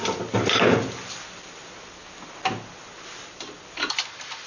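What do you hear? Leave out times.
Turning tool cutting a spinning wooden blank on a Harvey wood lathe.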